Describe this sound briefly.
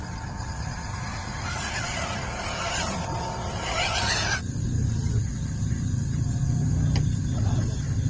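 Small electric motors and gearboxes of RC scale crawler trucks whirring as they drive over dirt and grass.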